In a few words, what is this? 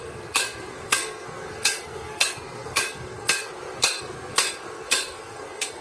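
hammer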